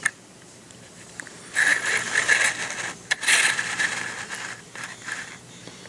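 Close rubbing and scraping handling noise near the microphone, coming in two long stretches about one and a half and three seconds in, with a few short clicks.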